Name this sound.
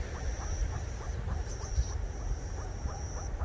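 meerkat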